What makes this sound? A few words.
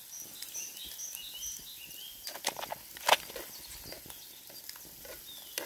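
mess tin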